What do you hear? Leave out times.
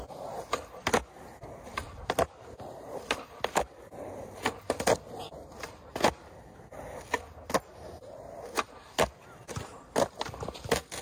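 Skateboard doing flatground flip tricks on asphalt: tail pops, flicks and landings snap and clack sharply again and again, with the wheels rolling between them.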